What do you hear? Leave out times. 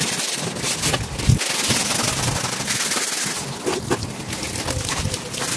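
A brush working over the floor in continuous, uneven scrubbing strokes.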